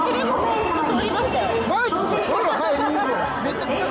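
Chatter of many spectators' voices overlapping at once, several talking and calling out together with no one voice leading.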